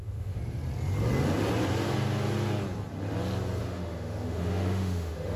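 Airboat engine and propeller revving, the pitch climbing, dipping and climbing again as the throttle is worked.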